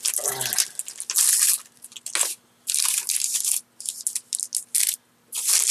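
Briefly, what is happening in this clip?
Packaging crinkling and rustling in irregular bursts as it is handled and pulled open.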